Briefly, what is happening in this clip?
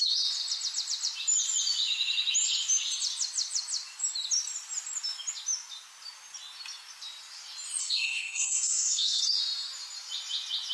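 Songbirds singing.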